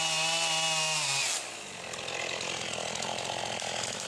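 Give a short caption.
Gas chainsaw running hard through wood, its engine pitch falling and climbing again between cuts several times.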